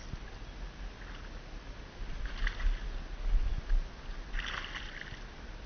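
Two brief splashes at the water's surface, about two seconds apart, the second a little longer, with low bumps on the microphone between them.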